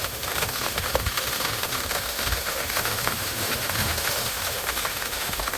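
Fish sizzling on a wire grill over a barbecue fire of glowing embers: a steady hiss with many small crackles and pops.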